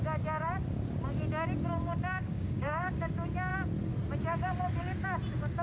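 A woman's voice speaking through a handheld megaphone, in short phrases, over the steady low rumble of road traffic.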